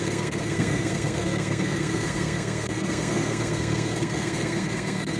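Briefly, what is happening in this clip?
Steady engine drone under heavy hiss and a whine of steady tones, as heard on a badly worn 16mm magnetic film soundtrack; no separate exhaust beats stand out.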